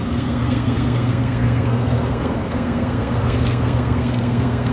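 Steady low hum of rooftop HVAC equipment running, with a few faint light clicks in the second half.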